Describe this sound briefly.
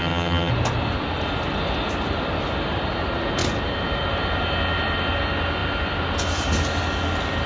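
Airbus A380 climbing out after takeoff: the steady noise of its four jet engines, with a few faint high tones in it.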